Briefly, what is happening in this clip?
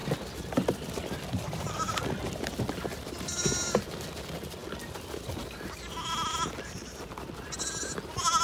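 Newborn lambs bleating.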